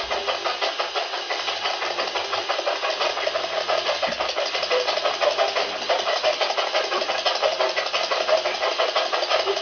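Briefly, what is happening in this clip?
Spirit box sweeping through radio frequencies: continuous rapid, choppy static with snatches of radio sound.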